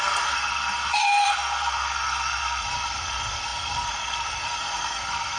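A model railway locomotive's sound unit gives one short, loud toot of about half a second, over a steady low hiss.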